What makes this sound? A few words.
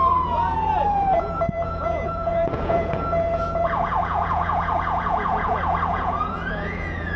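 siren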